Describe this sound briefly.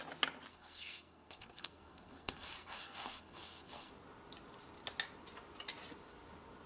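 Paper being handled on a planner page.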